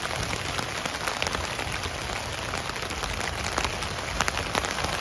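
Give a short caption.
Rain falling on a tent, heard from inside: a steady hiss of rain with many separate drops tapping on the fabric.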